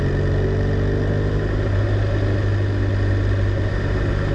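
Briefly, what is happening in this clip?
BMW R1200R LC's liquid-cooled boxer twin running under way at a steady cruise, with wind rushing past the helmet camera.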